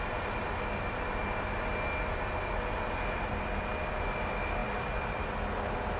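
Scandlines hybrid ferry passing close by: a steady low rumble of its engines and shipboard machinery, with a thin high whine held throughout.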